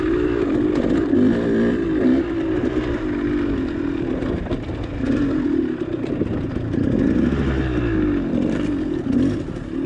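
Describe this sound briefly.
KTM 200 two-stroke dirt bike engine revving up and down over and over as the throttle is worked, with occasional knocks and rattles.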